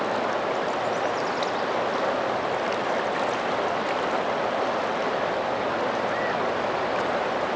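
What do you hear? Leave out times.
A wide, swift river flowing, a steady rush of water.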